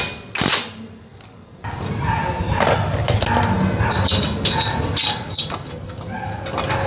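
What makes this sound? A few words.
impact wrench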